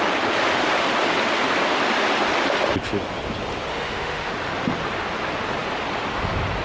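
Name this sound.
stream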